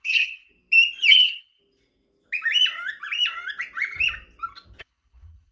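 Cockatiels calling: two short chirps, then a quick run of warbling whistled notes lasting about two seconds that drops lower at the end.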